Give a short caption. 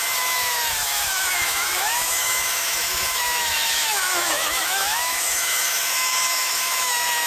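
Parkside PKSA 40-Li A1 dual-battery cordless electric chainsaw running continuously and cross-cutting a spruce log into rounds.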